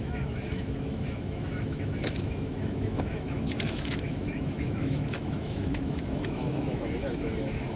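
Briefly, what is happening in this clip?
Inside a moving Class 455 electric multiple-unit train: a steady low rumble of wheels and running gear on the track, with occasional short sharp clicks.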